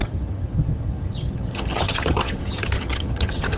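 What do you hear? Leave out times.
Plastic packet of a spare bicycle inner tube crinkling as it is handled under the saddle.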